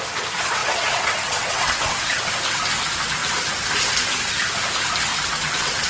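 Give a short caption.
Rainwater draining into a storm drain: a steady trickle and splash of water running down into the sewer below, with many small drips.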